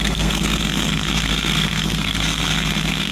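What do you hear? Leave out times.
MIG welder crackling steadily as a bead is run on a steel frame, over a steady low hum.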